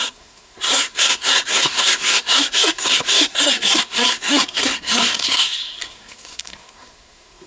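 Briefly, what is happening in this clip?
Bucksaw cutting through a dense log by hand in fast, even back-and-forth strokes.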